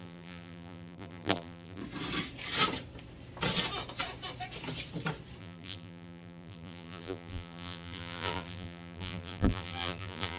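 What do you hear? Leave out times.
Packing tape being pulled off a cardboard moving box in short, faint rips, with cardboard rustling and a few light knocks.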